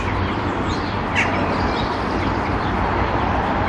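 Outdoor background: a steady low hum of ambient noise with a few birds chirping, one clearer chirp about one and a half seconds in.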